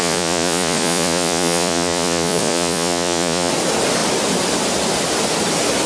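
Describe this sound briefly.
Steady rushing din of a hot steel rolling mill as a glowing slab runs along the roller table.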